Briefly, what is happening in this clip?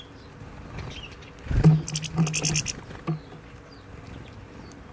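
A European goldfinch rummaging and pecking in a metal pan of sunflower seeds, the seeds and husks rattling and clicking in quick bursts, four louder bursts with scattered single clicks between.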